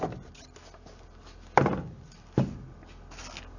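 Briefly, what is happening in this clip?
Plastic bag rustling and crinkling as a tablet is pulled out of it, with scattered knocks and taps from handling.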